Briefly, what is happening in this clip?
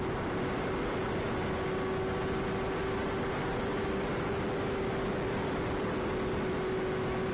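BMW S1000RR's inline-four engine running at steady revs while cruising, its note holding a near-constant pitch under loud wind rush.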